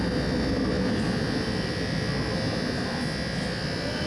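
A steady machine hum and buzz with a thin, high, unchanging whine over it.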